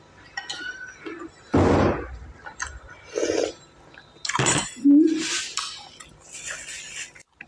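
Metal spoon clinking and knocking against a ceramic noodle bowl, with eating and sipping sounds from spoonfuls of soup. The loudest knocks come about two seconds in and just before the five-second mark.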